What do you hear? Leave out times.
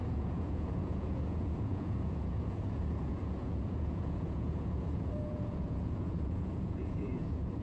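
Class 994 Tyne and Wear Metrocar heard from inside the saloon while running.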